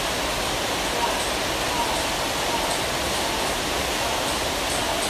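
A steady, loud rushing noise fills the hall, with faint, irregular clicks of table tennis balls striking paddles and the table during rallies, and voices in the background.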